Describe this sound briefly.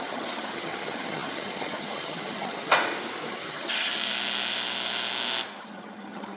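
Electric arc welding on aluminium square tubing.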